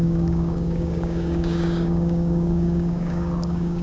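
A steady, even-pitched motor hum from a distant engine.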